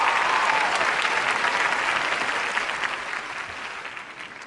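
Large theatre audience applauding, the clapping dying away over the last couple of seconds.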